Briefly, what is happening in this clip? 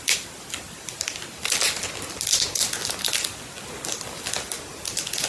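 Foil booster pack wrapper crinkling and tearing in irregular bursts as it is worked open by hand.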